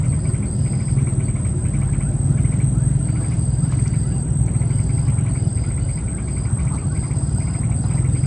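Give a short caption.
Insects chirping: a steady high whine with rapid pulsed chirping trains that start and stop, over a loud, steady low rumble.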